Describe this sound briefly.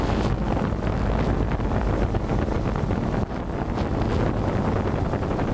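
DJI Phantom 2 quadcopter's propellers and motors running in flight, a steady hum picked up by the GoPro mounted on the drone, with wind noise on the microphone.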